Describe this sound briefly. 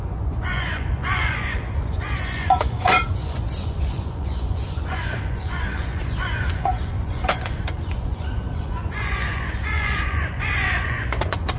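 Crows cawing in a few bouts, with several sharp metallic clinks from camping cookware being handled.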